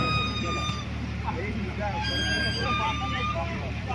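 Two long, steady horn toots, each about a second long, the second about two seconds after the first, over crowd voices and a steady low hum.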